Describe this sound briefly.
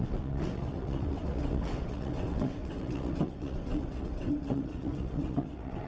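Vintage 1920s subway train of BMT Standard and D-type Triplex cars passing close by, a loud rushing rumble with the wheels clattering over rail joints.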